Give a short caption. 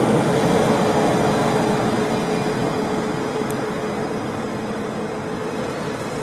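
Electric regional train of double-deck coaches hauled by a class 111 electric locomotive, running by on the track.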